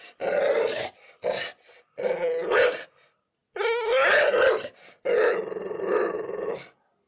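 Pit bull barking in five loud, drawn-out bursts, several lasting a second or more, with short silent gaps between them.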